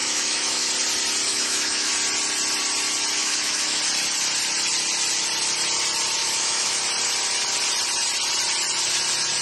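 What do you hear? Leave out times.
Heavy-duty 300 mm drum floor sander running, its abrasive drum grinding the finish off wooden floorboards: a steady, loud sanding hiss over the electric motor's hum.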